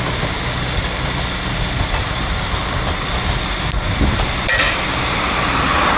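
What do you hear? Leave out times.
Passing vehicle noise from the road and railway.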